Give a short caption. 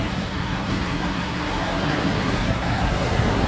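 Ocean surf breaking and washing up a sandy beach, a steady rushing noise, with wind buffeting the microphone.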